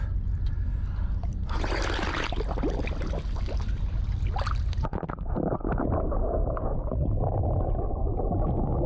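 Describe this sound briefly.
Splashing and a hiss as a scuba diver goes under.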